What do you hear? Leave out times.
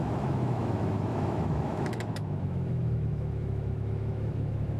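Cabin sound of a Mk3 Golf VR6 with a 24-valve VR6 engine, driving at low revs.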